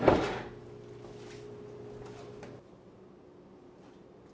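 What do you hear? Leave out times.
Kitchen utensils handled at a counter.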